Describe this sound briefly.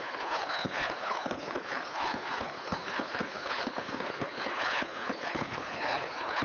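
Fireworks display: aerial shells bursting overhead in a dense, continuous run of bangs and crackles.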